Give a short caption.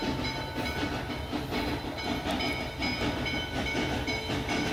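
Western Maryland Scenic Railroad's 1309, a 2-6-6-2 articulated steam locomotive, working through a tunnel toward the listener, its rumble growing steadily louder as it approaches.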